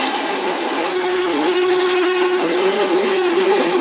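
Transformer-based pure sine wave inverter/charger running with a steady hum and the rush of its cooling fan, one steady tone standing out. Its charger has just been switched off and it is back in inverter mode.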